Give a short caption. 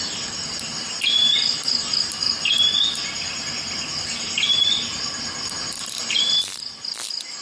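Wera mini ratchets worked back and forth by hand.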